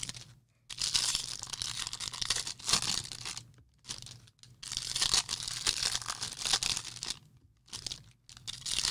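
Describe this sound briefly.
Foil trading-card pack wrappers being torn open and crinkled, in several crackly bursts with short pauses between them.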